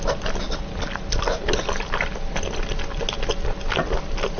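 A person chewing a mouthful of chewy glass noodles and seafood in rosé sauce: many small, wet mouth clicks and smacks.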